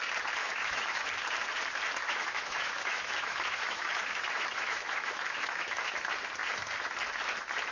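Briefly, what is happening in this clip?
Audience applauding, many hands clapping at once.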